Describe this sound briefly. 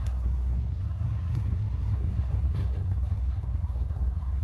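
Low, steady engine rumble of slow-rolling parade vehicles: a red C3 Corvette's V8.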